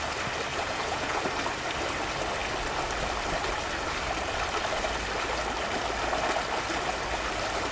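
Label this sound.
boat wake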